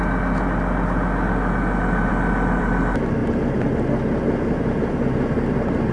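Boom truck's engine running steadily, a low hum with a faint held whine above it. The sound changes abruptly a little past halfway through and then runs on steadily.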